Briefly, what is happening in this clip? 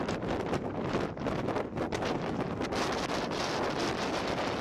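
Wind buffeting the camera's microphone.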